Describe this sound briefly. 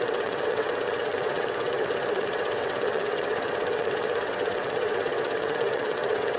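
Steady mechanical whirr with a constant hum, unchanging throughout, typical of a cine film projector running.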